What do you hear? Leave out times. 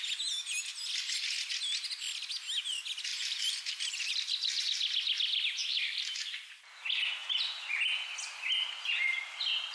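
Birds chirping.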